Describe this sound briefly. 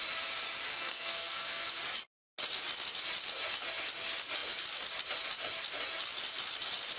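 Electric hand mixer whipping chilled cream in a stainless steel bowl: a steady whirring hiss of the beaters with a faint motor hum.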